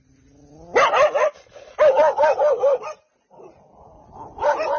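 A dog barking in runs: a rising whine about a second in breaks into a quick run of barks, then a string of about five evenly spaced barks, and more barks near the end.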